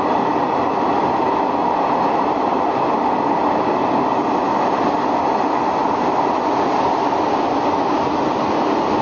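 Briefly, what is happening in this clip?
Shin-Keisei 500-series electric train with nose-suspended traction motors running at a steady speed, heard from the cab: a steady multi-pitched motor and gear whine over the rumble of wheels on rail.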